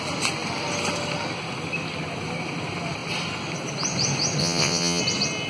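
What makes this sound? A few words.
ambience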